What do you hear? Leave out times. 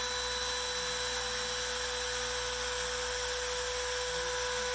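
MillRight Carve King 2 CNC router's spindle running with a steady high whine as its V-bit carves shallow grooves in MDF.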